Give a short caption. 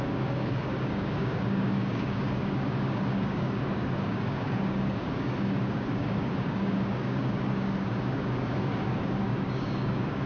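New York City subway train running between stations, heard from on board.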